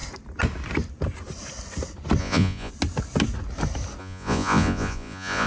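Plastic interior door trim being worked off by hand, its push-pin clips popping loose in a string of irregular sharp clicks and snaps, with plastic rubbing and creaking between them.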